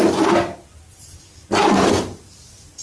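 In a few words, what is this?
handling noise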